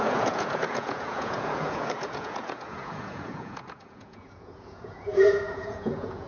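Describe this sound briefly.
Miniature railway carriages rolling past on 7¼ in gauge track.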